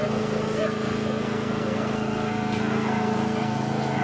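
A small engine running steadily at a constant speed, with faint voices of people in the background.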